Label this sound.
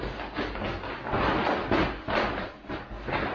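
bag rustling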